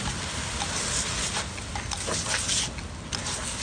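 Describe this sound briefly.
Wind rumbling on the microphone, with short hissing bursts as a backpack sprayer's wand sprays water mixed with extinguishing agent onto burning wooden pallets.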